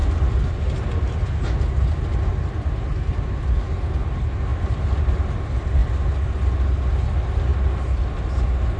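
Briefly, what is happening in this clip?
Boeing 747 rolling out on the runway after touchdown, heard from the flight deck: a steady low rumble of the wheels and airflow, with a faint steady whine above it.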